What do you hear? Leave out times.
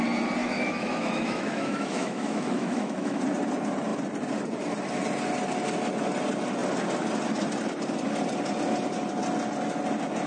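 Haybuster H-1130 electric tub grinder running, its 300 HP motor driving the hammer mill as it grinds hay: a loud, steady machine drone.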